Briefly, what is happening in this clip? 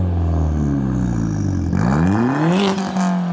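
Straight-piped, catless exhaust of a 2010 Hyundai Genesis Coupe 2.0T's turbocharged four-cylinder being revved: several sharp blips, some in quick pairs, each winding slowly back down to idle.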